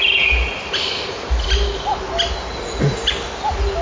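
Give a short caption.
Several wild birds calling and singing, with short chirping phrases scattered throughout and a low note repeated steadily underneath.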